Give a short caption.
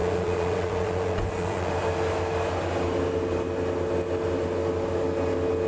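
Kubota four-cylinder diesel engine of a Bobcat 753G skid steer running steadily just after a key start.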